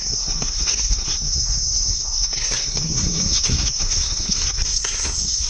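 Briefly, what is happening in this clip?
Loud, steady, high-pitched drone of insects, a cicada-like chorus, unbroken throughout. Underneath sits a low rumble with small crackles.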